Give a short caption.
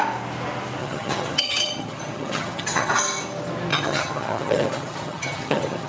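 Metal spoon clinking against a ceramic soup bowl as soup is stirred and scooped, a few separate clinks over a steady low hum.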